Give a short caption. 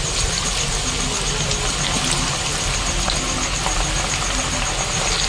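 Batter-coated chicken pieces deep-frying in hot oil in a kadai: a faint, steady sizzle with scattered small crackles as more pieces are dropped in.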